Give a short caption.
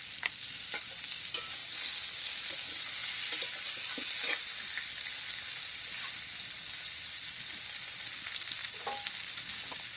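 Light clicks, taps and rustles as salt is shaken from a plastic bottle over sliced banana stem on a steel plate and a turmeric container is opened, over a steady background hiss.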